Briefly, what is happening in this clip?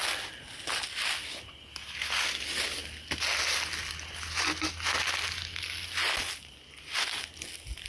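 Footsteps crunching through dry leaves, twigs and brush at a steady walking pace.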